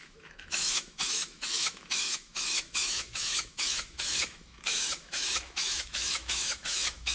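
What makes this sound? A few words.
spray can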